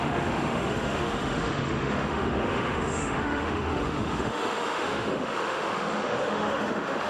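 Loud, steady rush of wind on the microphone, with a low rumble in it that drops away about four seconds in.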